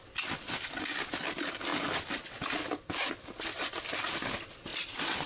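Clear plastic film on a tray of raw chicken pieces crinkling and rustling as it is handled and pulled off, a quick run of many small crackles.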